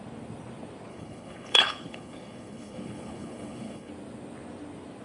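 A baseball bat strikes a pitched ball once, about 1.5 seconds in: a sharp ping with a brief ring.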